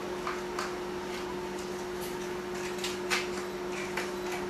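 Scattered light clicks and taps of small hard taco shells being picked up and set on a plate, over a steady low hum.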